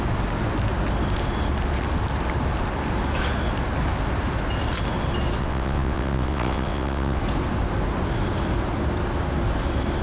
Parco della Rimembranza, Trieste, Italy - almost midnight, castro
6 September 2013